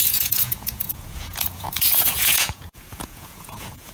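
Handling noise: a run of scraping, crackling rustles lasting about two and a half seconds, loudest just before it stops abruptly.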